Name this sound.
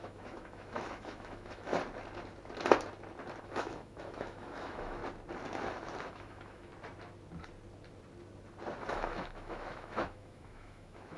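plastic bag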